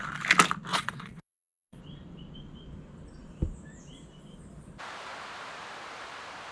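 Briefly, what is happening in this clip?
Metal toy cap-gun revolver clicking, a quick run of sharp clicks as its hammer and trigger are worked. After a break, a few short high chirps.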